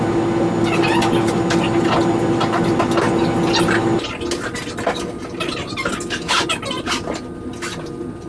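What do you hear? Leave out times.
Scattered clicks, taps and rustles of a Jeep Wrangler YJ soft top's fabric and frame being handled and fitted by hand, over a steady hum.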